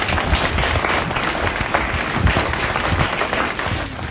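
Applause: many hands clapping together in a dense, steady clatter that tapers off near the end and stops abruptly.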